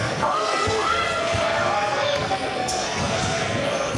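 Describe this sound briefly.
Basketball dribbling and bouncing on a hardwood gym floor during a game, mixed with the voices of players and spectators, all echoing in a large hall.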